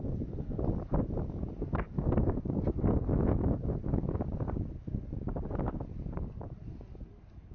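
Wind buffeting a phone's microphone in rough gusts, loudest in the middle and easing off near the end.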